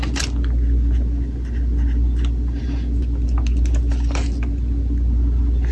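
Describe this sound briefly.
Stickers being peeled off their clear plastic backing sheets with metal tweezers.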